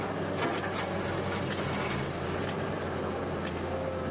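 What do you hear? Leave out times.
Cat 321 tracked excavator's diesel engine running steadily under hydraulic load as the arm swings and the bucket digs and dumps soil.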